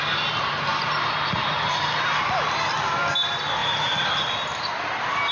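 Volleyball tournament hall din: many overlapping voices, with a sharp thud of a ball strike about a second in. A short whistle blast comes midway and another near the end.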